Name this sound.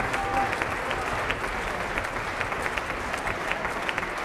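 applause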